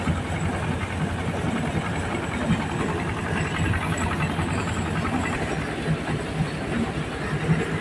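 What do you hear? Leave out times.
Single-cylinder diesel engine running steadily under load, driving a corn sheller, with a constant rattle of whole corn cobs being threshed in the shelling drum.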